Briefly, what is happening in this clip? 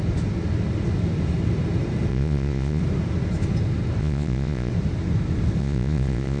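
Steady in-flight cabin rumble of a Boeing 777-200ER on its descent, engine and airflow noise heard from a window seat beside the engine.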